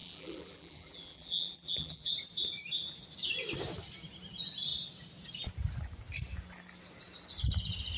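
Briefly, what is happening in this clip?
Several songbirds singing together in woodland: a dense chorus of high chirps and trills that swells and fades in waves.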